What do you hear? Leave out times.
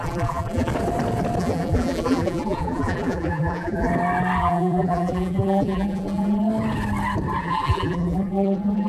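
Car engine held high in the revs, around 5,000 to 7,000 rpm, under hard acceleration and cornering, with tires squealing in long rising stretches through the turns over loud wind and road noise.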